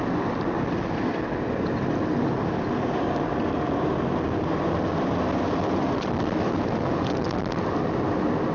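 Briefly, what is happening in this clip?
Vauxhall Vectra driving along at steady speed, heard from inside the cabin: continuous engine and tyre noise, with a few faint light clicks.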